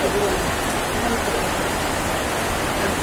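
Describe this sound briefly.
Rain falling steadily on banana leaves and dense foliage, making an even, unbroken hiss.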